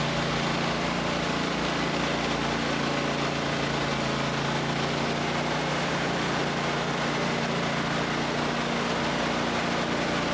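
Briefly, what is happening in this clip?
Toro Multi-Force's engine running steadily under load while its power broom attachment spins, sweeping compacted icy snow off the pavement.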